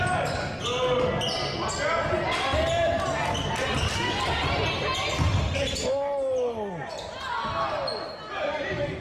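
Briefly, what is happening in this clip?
A basketball bouncing on a hardwood gym floor, with rubber sneakers squeaking on the court in short arching squeaks and voices calling out, echoing in the large gym.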